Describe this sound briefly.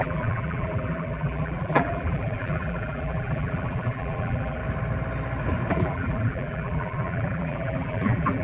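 SDLG crawler excavator's diesel engine running steadily as it digs, with a steady whine that wavers a little in pitch and a few sharp knocks scattered through.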